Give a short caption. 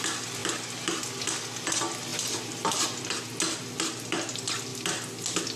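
Knife and fork chopping whole tinned tomatoes in a stainless steel saucepan.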